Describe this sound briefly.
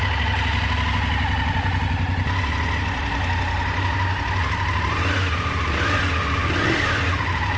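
BMW F750GS 853 cc parallel-twin engine idling steadily, with a steady high tone running alongside the low engine note.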